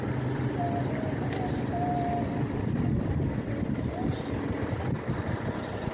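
Box truck's engine running with a steady low hum; from about two and a half seconds in, uneven low rumbling drowns it out.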